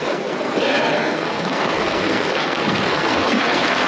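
Small sea waves washing over and trickling among shoreline rocks, a steady rush of moving water that swells slightly about a second in.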